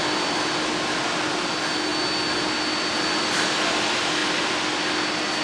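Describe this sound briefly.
R142A subway train standing at the platform, its ventilation and on-board equipment giving a steady hiss with a faint constant hum and a thin high whine.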